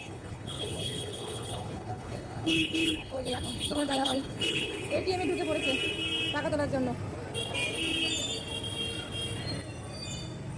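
Street traffic with vehicle horns honking again and again, a series of toots each about a second long, over a steady rumble of engines.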